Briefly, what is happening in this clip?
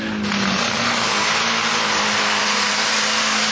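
Drag-racing car engines running at high revs, their pitch swelling, dipping and climbing again.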